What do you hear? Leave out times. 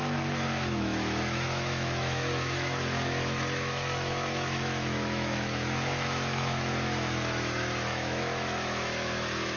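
Lifted Chevrolet Silverado pickup on oversized mud tires pushing through deep mud with its engine held at high revs. The pitch wavers and dips briefly now and then as the spinning tires bog and catch, over the splash of thrown mud.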